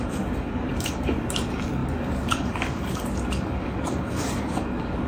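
Close-up eating sounds of rice and fried mutton ribs being eaten by hand: wet squishing as the hand mixes the rice, and chewing and lip smacks, heard as a scatter of small sticky clicks.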